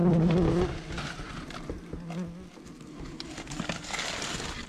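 Wasps buzzing around their nest, one flying close with a steady buzz that is loudest in the first second and fades out after about two and a half seconds.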